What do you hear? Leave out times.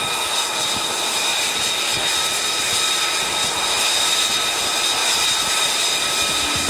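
F-35C's jet engine running steadily on the carrier deck: a loud rushing noise with several high, steady whining tones over it.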